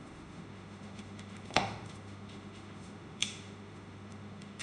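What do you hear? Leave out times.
Knife prying dry coconut meat out of its shell.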